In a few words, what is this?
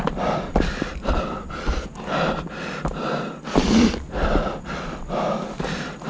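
breathing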